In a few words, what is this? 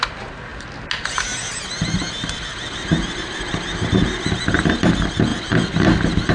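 3D pen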